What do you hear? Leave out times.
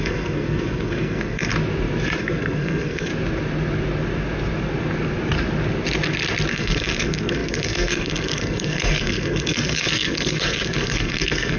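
Crinkling and clicking of thin plastic as a card protector and a rigid plastic toploader are handled to hold a trading card.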